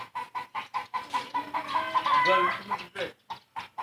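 A chicken clucking in a rapid, even run of short clucks, about five a second. A longer, wavering call breaks the run a little past two seconds in.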